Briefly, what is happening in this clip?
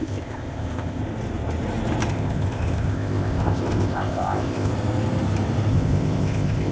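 Mercedes-Benz Citaro C2 Euro 6 city bus idling at a stop.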